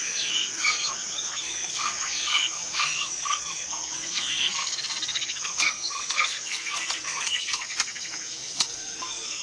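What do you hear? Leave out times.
Tropical rainforest chorus.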